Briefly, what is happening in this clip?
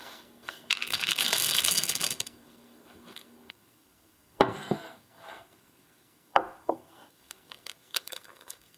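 Kitchen prep sounds.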